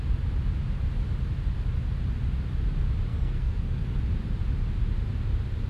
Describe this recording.
within the grouse mountain forest, sitting on an old tree, listening to the silence, soundmap international, social ambiences/ listen to the people - in & outdoor nearfield recordings